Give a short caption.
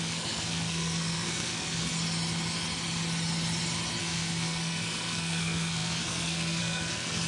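Jet engines of a Surinam Airways Airbus airliner running at idle as it taxis slowly past. A steady loud drone.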